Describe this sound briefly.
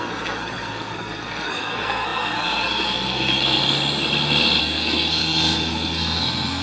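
1999 Pierce Dash aerial ladder fire truck's diesel engine running as the truck pulls away.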